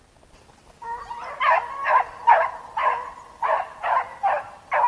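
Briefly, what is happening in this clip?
Young Griffon bleu de Gascogne hounds baying out of sight in the brush, in repeated bouts of quick, wavering cries: hounds giving voice, as they do on the scent of game.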